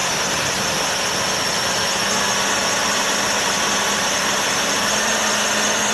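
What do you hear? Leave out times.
Engine of a truck-mounted tree-service crane running steadily while it holds a hanging section of trunk.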